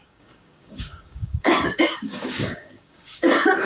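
A few short coughs in quick succession, starting about one and a half seconds in.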